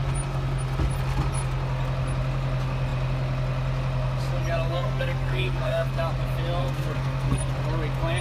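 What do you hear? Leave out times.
Tractor engine running steadily under throttle, heard from the operator's seat in the cab.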